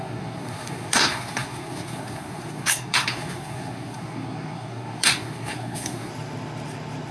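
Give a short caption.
Sharp snaps of pressure flakes popping off the edge of a chert Dalton point as a hand-held pressure flaker is pushed into it. There are about ten cracks at irregular intervals, some in quick pairs, over a low steady hum.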